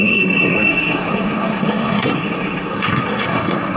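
Case 321D wheel loader's diesel engine idling steadily, with one sharp knock a little after two seconds in.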